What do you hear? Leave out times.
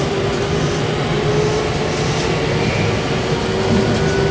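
JR West 223-2500 series electric train's IGBT-VVVF traction inverter and motors whining with a slowly rising pitch as the train accelerates away from a stop, over a steady rumble of wheels on rail, heard inside the passenger car.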